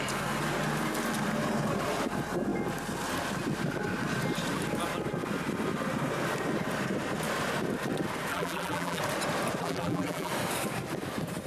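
Outdoor ambience: steady wind noise on the microphone over a constant background rush.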